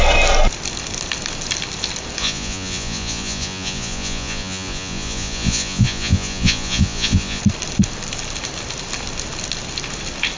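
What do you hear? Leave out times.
Underwater ambience heard through an action camera's housing.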